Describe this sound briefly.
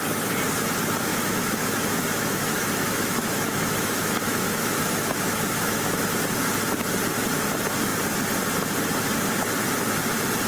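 Cessna 150's four-cylinder Continental O-200 engine and propeller running steadily in flight, heard inside the small cabin with airflow noise over the airframe.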